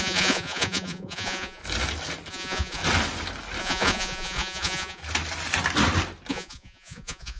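Black plastic mailing bag rustling and crinkling in a long run of quick crackles as it is handled and a plastic-wrapped whiteboard is pulled out of it. The rustling dies away near the end.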